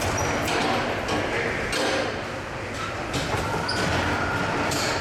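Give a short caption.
Ice hockey rink ambience in a large echoing hall: a steady background din with faint, indistinct voices, broken by about five sharp knocks and clacks from players' sticks and gear on the ice.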